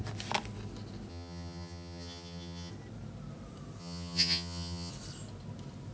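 A plastic measuring spoon scraping into granulated sugar in a glass jar, then sugar sprinkling from the spoon onto orange peels in a stainless steel pot with a faint hiss. Two sharp taps a little over four seconds in.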